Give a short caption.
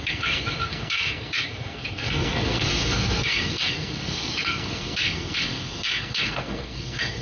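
Char koay teow being stir-fried in a wok: a metal spatula scrapes and clanks against the wok over and over, over the sizzle of the noodles. The sizzle flares up loudly several times.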